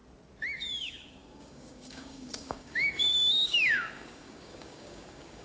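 A person whistling twice, loud and shrill, calling someone to an upstairs window: a short call about half a second in, then a longer one that sweeps up, holds high and slides down.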